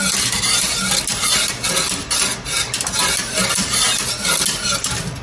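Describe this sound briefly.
Wire whisk stirring cooking pudding in a large metal pot, scraping the bottom and clicking against the sides in a quick, irregular rhythm. The stirring is kept up without pause so the pudding does not burn.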